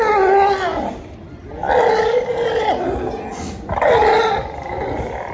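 California sea lions barking: three loud calls about two seconds apart, each lasting around a second.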